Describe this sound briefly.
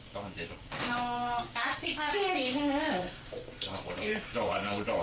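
People talking over a meal, with a rooster crowing among the voices.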